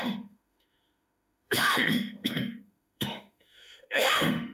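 A man coughing and clearing his throat in a run of about five short bursts, the loudest near the start and about four seconds in.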